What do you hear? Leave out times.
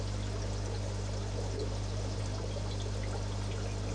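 Aquarium filtration: water trickling and bubbling steadily, over a steady low hum.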